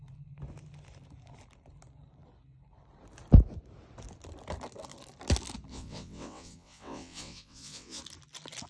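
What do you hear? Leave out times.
Plastic wrapping being torn off a cardboard perfume box and crinkled in the hands.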